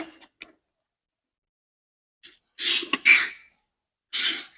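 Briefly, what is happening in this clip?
Hand milking a cow into a metal bucket.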